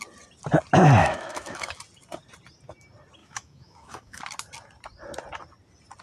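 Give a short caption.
Crackling and rustling of someone moving along a muddy bank through plants.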